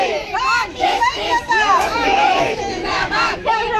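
Crowd of protesters shouting slogans together, many voices overlapping in a loud, rhythmic chant.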